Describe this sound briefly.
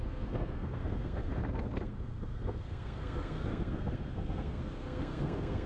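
Wind buffeting the microphone: a loud, continuous low rumble that gusts unevenly.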